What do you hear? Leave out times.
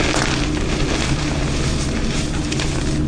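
Hands squeezing and pressing crumbled blue-dyed gym chalk powder: a soft, gritty crumbling and crunching, with a few sharper crunches as small chunks break.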